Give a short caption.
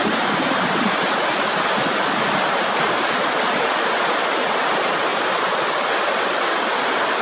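Steady rushing of flowing water, an even hiss with nothing standing out from it.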